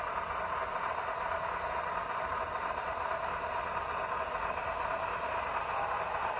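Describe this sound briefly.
HO scale model diesel locomotive's sound-system horn.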